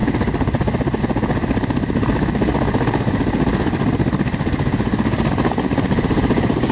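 Ka-52 attack helicopters, with twin coaxial rotors and turbine engines, running close by as one flies low past: a steady, fast-pulsing rotor beat over turbine noise.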